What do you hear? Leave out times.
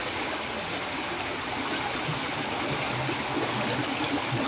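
Muddy floodwater from heavy rain rushing and gurgling in a steady flow along a flooded lane.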